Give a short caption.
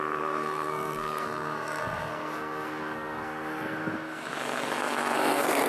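SC 91 four-stroke glow engine on a radio-control model plane.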